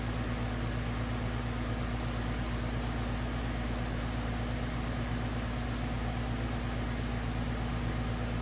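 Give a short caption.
Gas brazing torch flame hissing steadily, over a constant low machine hum.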